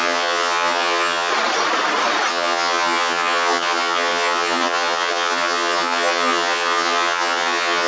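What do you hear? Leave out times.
Steady rushing of a river.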